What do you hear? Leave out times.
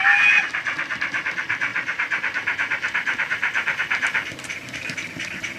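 Sound-fitted Hornby 42XX/52XX model GWR 2-8-0 tank engine.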